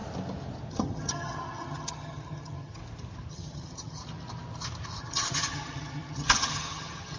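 Scattered light clicks and taps of a screwdriver and wire ends at a terminal block as fan-motor wires are fastened, the sharpest click about six seconds in, over a faint steady background.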